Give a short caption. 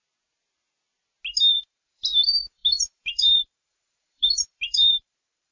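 European goldfinch giving short, sharp chirped notes, singly or in quick pairs, in three or four bursts with dead silence between them.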